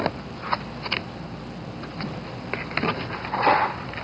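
Hands working glued fabric onto cardboard with a plastic spatula on a cutting mat: faint scattered taps and scrapes, with a short rustle near the end.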